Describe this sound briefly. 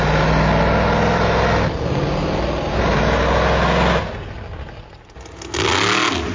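Monster truck engines revving hard, the pitch repeatedly climbing and dropping.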